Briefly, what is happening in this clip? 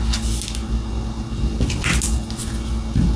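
Irregular sharp clicks and taps from a diamond-painting drill pen, its tip knocking against the plastic drill tray and pressing resin drills onto the canvas.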